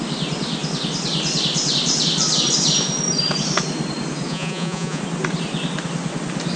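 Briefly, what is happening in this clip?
Songbird singing: two runs of quick, repeated, high down-slurred notes.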